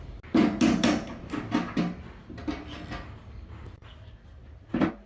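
Metal tools and lathe parts knocking and clanking as they are handled at a stopped wood lathe: a quick run of sharp knocks about half a second in, a few lighter ones over the next two seconds, and one more near the end.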